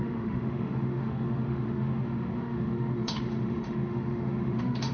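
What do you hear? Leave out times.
A steady low mechanical hum.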